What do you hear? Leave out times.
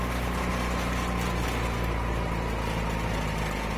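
Vintage Ford farm tractor engine running steadily at road speed, heard from on the tractor.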